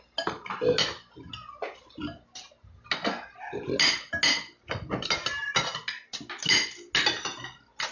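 Metal spoons and forks clinking and scraping against ceramic plates as people eat, in irregular sharp clinks.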